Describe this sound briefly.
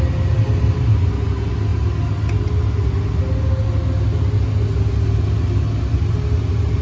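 Single-turbo 8.2-deck small-block Ford V8 in a 1994 Mustang GT idling steadily, a deep low rumble with no revving.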